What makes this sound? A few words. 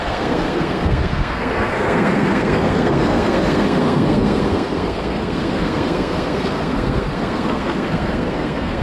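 wind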